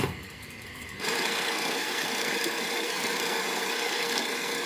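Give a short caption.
Motor-driven potter's wheel running steadily.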